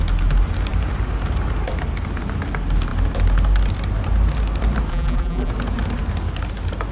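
Typing on a computer keyboard: a quick, irregular run of key clicks as a file path is typed, over a low steady hum.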